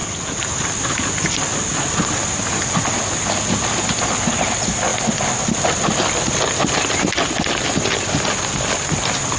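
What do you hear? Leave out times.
Hoofbeats of a ridden horse trotting on grass and dirt.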